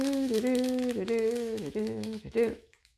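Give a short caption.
A woman humming a few held notes of a tune, with light crinkling of thin plastic packets of diamond-painting drills.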